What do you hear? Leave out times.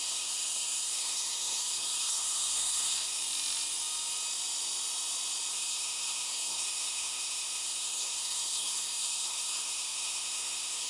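Dynabrade Dynafile III air-powered abrasive belt file running steadily, its narrow belt grinding the edge of a metal workpiece.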